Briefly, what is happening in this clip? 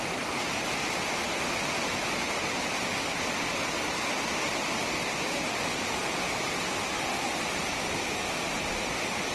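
Steady rushing of a rocky forest river's white-water rapids.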